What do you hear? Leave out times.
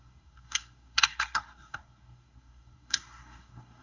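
Sharp metallic clicks and taps, some single and some in quick bunches of three to five, from hand tools working the bolts of an aluminium skid plate being tightened onto a dirt bike's frame.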